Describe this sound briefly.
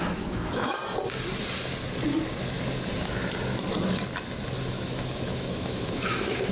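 Cooking at a wood-fired stove: a steady rushing noise from the steaming pot and fire, broken by scattered clicks and knocks of metal pots and utensils.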